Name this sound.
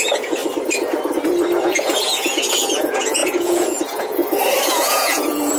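drill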